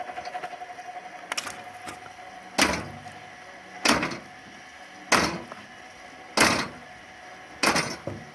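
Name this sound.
log splitter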